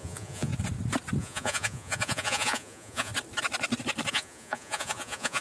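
A chef's knife slicing raw beef into strips on a bamboo cutting board, the blade tapping and knocking against the board in an uneven run of sharp strokes, quickest a second or two in.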